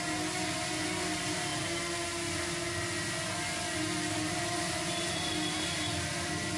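DJI Mini 2 drone's propellers whirring steadily in flight, a high whine made of several held tones over an even hiss.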